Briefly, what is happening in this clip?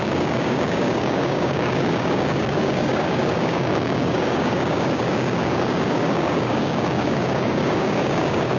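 Airliner cabin noise at cruise: a steady, loud rush of jet engine and airflow noise with a low hum underneath.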